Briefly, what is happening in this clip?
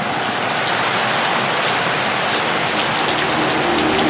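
Rain-like hiss that swells steadily louder.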